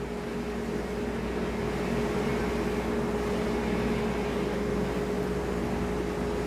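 Steady background hum with one constant mid-pitched tone over an even low rumble. No distinct sound of the spatula on the icing stands out.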